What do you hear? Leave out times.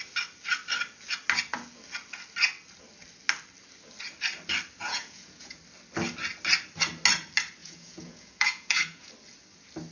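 A spatula scraping and knocking against a frying pan as tuna with onions is stirred and turned over the heat, in irregular clusters of quick scrapes and clicks with short pauses between. A faint sizzle from the frying food runs underneath.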